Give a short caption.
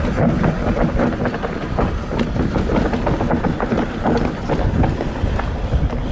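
Electric mountain bike rattling and knocking as it rolls down a steep, rooty dirt trail, tyres rumbling over roots and soil.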